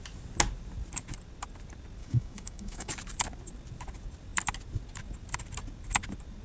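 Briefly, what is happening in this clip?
Keystrokes on a computer keyboard: irregular sharp clicks, some in quick pairs and clusters, as numbers are typed into a spreadsheet one after another.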